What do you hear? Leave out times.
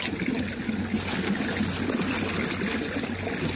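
Small mountain creek trickling steadily, with light splashing as a hand dips into the water.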